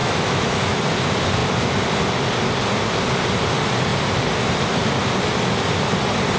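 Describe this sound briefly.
Underground waterfall on the river Orbe, its water rushing and cascading over rock in a steady, unbroken roar of noise.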